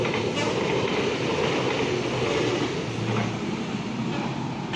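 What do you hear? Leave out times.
A train horn sounds two short blasts.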